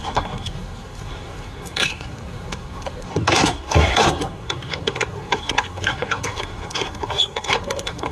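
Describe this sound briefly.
Bolts being undone and metal mounting hardware handled on a water tank's mount: irregular clicks, clinks and knocks of tools, bolts and brackets, with a few louder knocks.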